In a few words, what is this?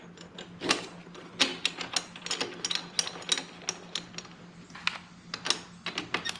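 cordless ratchet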